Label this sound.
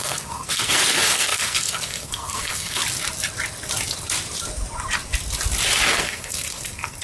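footsteps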